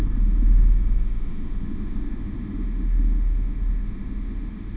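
Airbus H125 helicopter's rotor and turbine noise heard inside the cockpit while hovering: a steady low rumble that eases off somewhat after about a second and a half.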